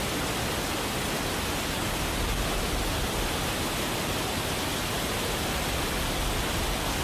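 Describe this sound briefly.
Waterfall pouring down a rock face: a loud, steady rush of falling water.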